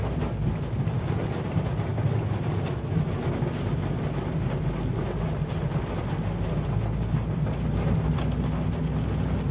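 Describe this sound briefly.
Car driving on wet, slushy hail-covered road, heard from inside the cabin: steady engine and tyre noise with tyres swishing through water and slush, and rain on the windscreen.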